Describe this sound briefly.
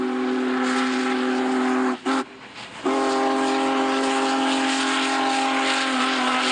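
Steam locomotive's chime whistle sounding two long blasts.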